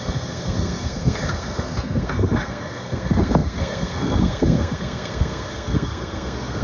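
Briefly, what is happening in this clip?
Hitachi ZX135-3 excavator at work: the diesel engine runs steadily under irregular clanks and rattles as the boom and arm move and the upper body slews.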